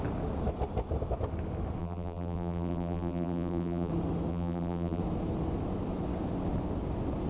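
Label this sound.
car engine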